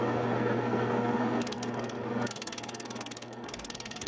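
Drill press running with a wire brush wheel in its chuck: a steady motor hum, and the brush's rapid scratching rattle. The rattle comes and goes as a coated foam test sample is held against the brush and ground away in an abrasion test, starting about one and a half seconds in.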